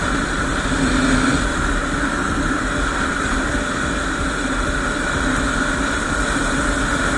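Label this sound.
motorcycle engine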